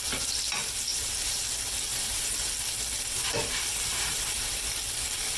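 Flour-dredged round steaks sizzling steadily in hot corn oil in a braiser. Two short clicks from the metal tongs, one near the start and one a little past the middle.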